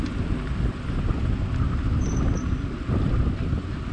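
Wind buffeting the microphone while travelling, a dense low rumble that swells and dips unevenly, with the sound of the moving vehicle underneath.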